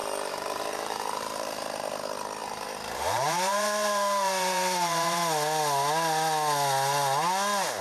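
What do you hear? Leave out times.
Vintage Husqvarna 44 two-stroke chainsaw bucking logs at full throttle, its pitch wavering as the chain bites.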